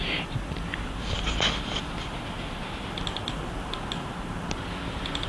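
Low room tone with one sharp click about one and a half seconds in, then a few faint ticks.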